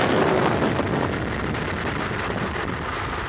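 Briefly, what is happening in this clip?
Car engine pulling hard.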